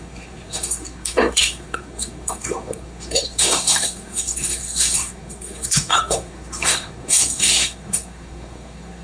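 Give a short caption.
Close-up mouth sounds of eating a chocolate-coated soft-serve ice cream bar.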